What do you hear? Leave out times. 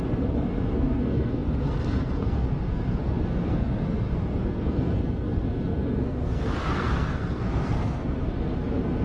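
Automatic tunnel car wash heard from inside the car's cabin: a steady low rumble of the wash machinery with spray rushing against the body.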